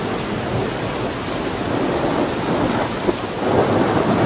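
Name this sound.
rumbling noise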